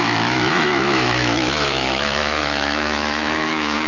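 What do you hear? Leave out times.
Off-road motorcycle engine revving hard on a steep climb.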